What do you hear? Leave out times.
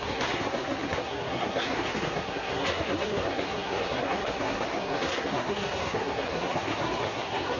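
Container freight train hauled by an EF210-300 electric locomotive passing at speed, a steady rumble of wagons with repeated clicks of wheels over rail joints.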